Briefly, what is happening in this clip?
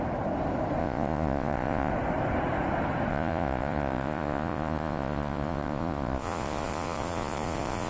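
Ocean surf breaking on a beach: a continuous, even rush of noise.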